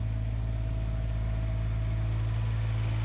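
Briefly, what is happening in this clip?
A miniature railway train running past. First comes a rough rumble of passenger cars rolling on the 7¼-inch gauge track.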